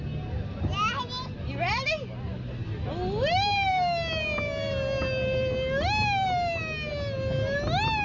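A young child's high voice: two short calls, then from about two and a half seconds in long drawn-out high cries, each jumping up in pitch and sliding slowly down, three times in a row.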